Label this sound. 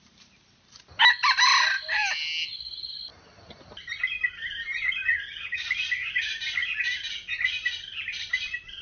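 junglefowl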